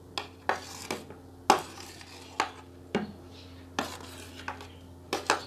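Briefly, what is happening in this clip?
Metal spoon clinking and scraping against a glass bowl and a tray as grapes are pushed off the tray and tumble into the bowl, in a string of irregular sharp clicks.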